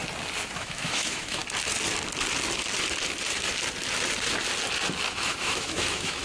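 Crinkling and rustling from things being handled, with many small clicks and knocks, busiest about one and a half to three and a half seconds in and with one sharp click near the end.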